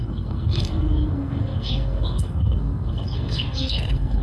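Birds chirping in the background over a low outdoor rumble, with a single sharp click about two and a half seconds in.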